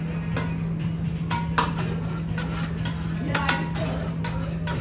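Metal spatulas clinking and scraping on a steel teppanyaki griddle: a run of sharp, irregular clinks, a couple of them in quick pairs, over a steady low hum.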